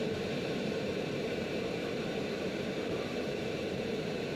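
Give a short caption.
Steady rush of air over the 304S Shark glider's canopy in flight, an even wind noise with a faint steady hum in it.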